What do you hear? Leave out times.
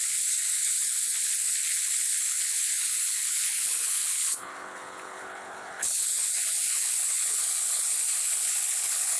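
Compressed-air gravity-feed paint spray gun hissing steadily as it atomises a canola-oil and potassium-silicate solution into a fine mist.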